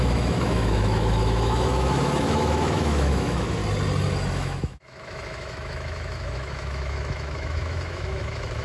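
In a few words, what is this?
car engine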